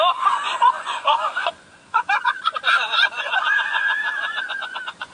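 Soundtrack of a social-media video played through a small phone speaker, thin and without bass: excited high-pitched yelling and laughing voices, ending in a long wavering shout.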